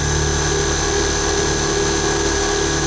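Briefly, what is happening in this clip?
T-Rex 600 radio-controlled helicopter in flight, heard from a camera mounted on it: a steady high whine over the low thrum of the rotor drive, which swells and eases as the helicopter manoeuvres. A few brief sharp clicks.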